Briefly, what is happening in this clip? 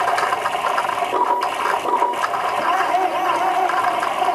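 Home-built Tantillus Plus 3D printer running a print: its stepper motors whine in quickly wavering tones as the print head moves in small circles, over a steady mechanical whir.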